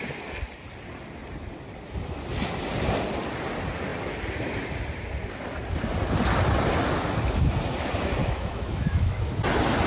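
Small waves breaking and washing up a sandy beach, the surf swelling about three times, each louder than the last, with wind rumbling on the microphone.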